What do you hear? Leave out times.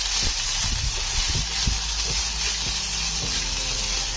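Chopped onions and garlic sizzling in hot oil in a saucepan, stirred with a spatula that knocks and scrapes against the pan now and then.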